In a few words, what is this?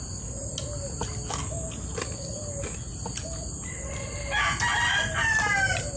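rooster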